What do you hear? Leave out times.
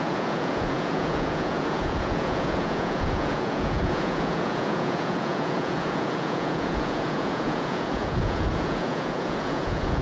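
Steady rush of wind and sea past a ferry under way, heard on deck, with wind buffeting the microphone in irregular gusts.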